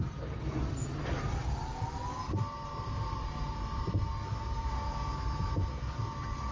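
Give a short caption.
Mountain Innovations Rollbob alpine coaster sled rolling down its rail track with a low rumble.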